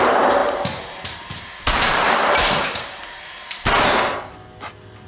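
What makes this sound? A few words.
gunshot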